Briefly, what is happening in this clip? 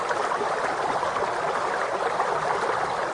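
Steady, even rushing noise like flowing water from a stream, unchanging throughout.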